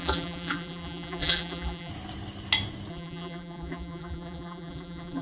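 A fork stirring and scraping egg mixture in a frying pan: a few light taps and scrapes against the pan over the first three seconds, then only a faint, steady sizzle of frying.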